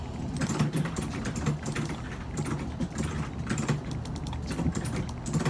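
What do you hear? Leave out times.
Typing on a computer keyboard.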